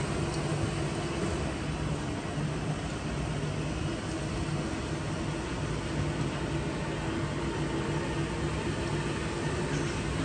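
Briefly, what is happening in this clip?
Wirtgen cold milling machine working along the road: a steady, loud diesel drone mixed with the grinding of its cutting drum chewing up the old asphalt.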